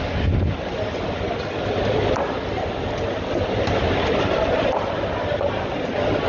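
A butcher's knife knocking on a cutting board while cutting up tuna: about half a dozen sharp knocks spaced irregularly, with a duller thump about half a second in, over a steady background din.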